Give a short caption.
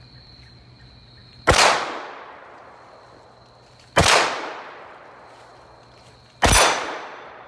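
CZ Scorpion EVO 3 9mm carbine firing single, deliberately paced shots.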